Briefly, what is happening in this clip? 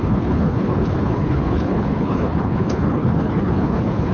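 Steady low rumble of the cabin noise inside an Airbus A320 airliner. There are a few faint rustles and clicks as the pages of a glossy magazine are turned.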